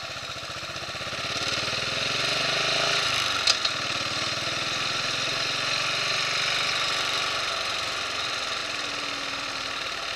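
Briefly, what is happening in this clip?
Buell motorcycle engine running as the bike is ridden at low speed, heard from a handlebar-mounted camera.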